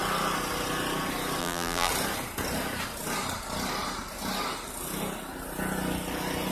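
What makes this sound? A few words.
engine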